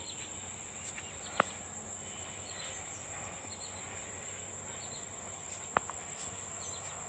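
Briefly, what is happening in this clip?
Insects trilling in one steady high-pitched drone, with scattered sharp clicks and knocks on top.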